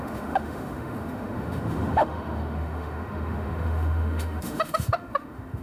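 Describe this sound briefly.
Chickens clucking.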